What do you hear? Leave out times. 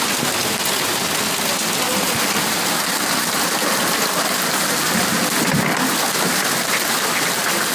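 Steady rain falling in a continuous hiss from a supercell storm.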